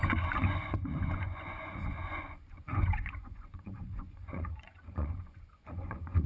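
Lake water slapping and splashing against the hull of a Sunfish sailboat under way, in irregular slaps.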